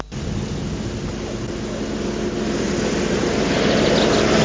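After a brief dropout, an engine starts droning steadily at one pitch and grows louder throughout, as if coming closer.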